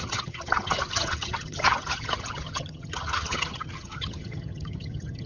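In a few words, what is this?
stream water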